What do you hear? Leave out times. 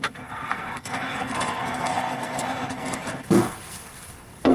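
Steady machine hum.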